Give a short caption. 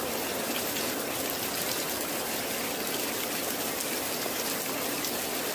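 Heavy rain falling steadily on dense leafy vegetation, an even rushing hiss throughout.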